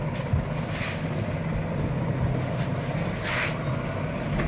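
Steady low rumble of a running vehicle engine, with a short knock about half a second in.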